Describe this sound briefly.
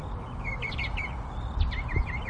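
Small songbirds chirping and trilling in short repeated phrases throughout, over a steady low background rumble.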